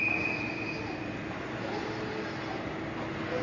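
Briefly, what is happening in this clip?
A 400-ton hydraulic CNC press brake running with a steady hum.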